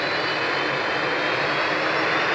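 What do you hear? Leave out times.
Jet engines of a Hawker Siddeley Trident airliner spooling up before takeoff.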